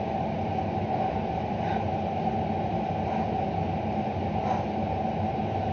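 Steady low room hum, even throughout, with no distinct footfalls or impacts standing out.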